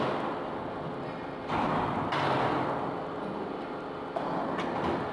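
Scrap metal clanging against the steel charging box of a hydraulic metal baler: two loud clangs about two and a half seconds apart, each ringing on, with a smaller knock near the end, over steady background noise.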